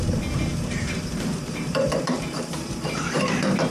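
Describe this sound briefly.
Copper pipe and fittings clinking and knocking as a copper drip tube is fitted to a boiler's relief valve.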